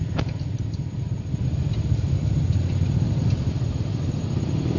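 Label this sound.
vehicle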